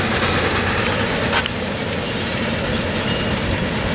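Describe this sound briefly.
Freight train cars rolling along the rails.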